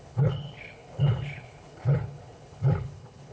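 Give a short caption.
Lion grunting.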